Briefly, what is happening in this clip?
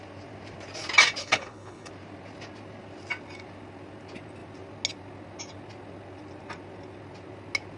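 Scattered clinks and knocks of kitchenware: a stainless steel mixing bowl and plates handled on a countertop, over a steady low hum.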